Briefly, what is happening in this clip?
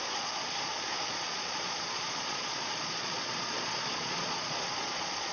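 Small konpeito sugar candies tumbling and sliding in a large rotating metal pan, a steady dense hiss of rolling grains, with the pan's geared drive running underneath.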